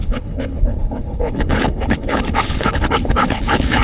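A dog panting in quick, short breaths, several a second, while it digs, mixed with its paws and muzzle scraping and biting at the dirt in the hole.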